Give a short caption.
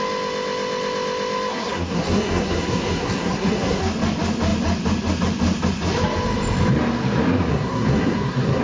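A turbocharged Mitsubishi 4G63 inline-four being started for the first time after an intake manifold conversion.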